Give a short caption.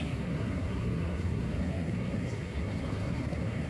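Roadside traffic ambience.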